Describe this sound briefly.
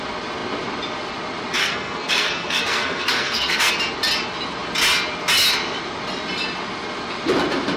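Industrial pipe-coating line machinery running with a loud steady din and irregular metallic clanks and bangs. The clanks come in clusters.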